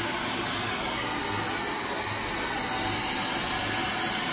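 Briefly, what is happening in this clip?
DryBar Buttercup hair dryer running steadily, blowing hair straight over a round brush, the rush of air shifting slightly as the dryer is moved through the hair.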